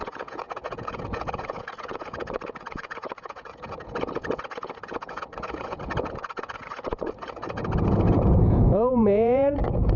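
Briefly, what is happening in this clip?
Inline skate wheels rolling and rattling over a rough, stony road surface, with wind on the microphone.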